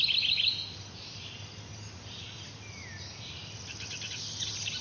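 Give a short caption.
Outdoor ambience.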